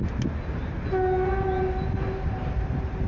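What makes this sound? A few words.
train horn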